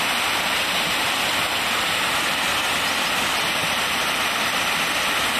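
Steady, even hiss of rushing water, with no separate splashes or knocks.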